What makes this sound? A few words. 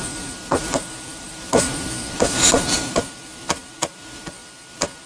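stylus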